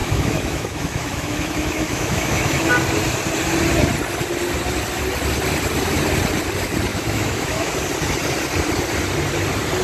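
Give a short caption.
Steady city street traffic noise: cars running past on the roads.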